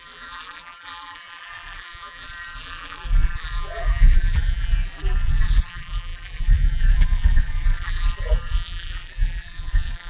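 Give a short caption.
Electric hair clippers buzzing steadily as they are run over a short-cropped head in a self-administered haircut.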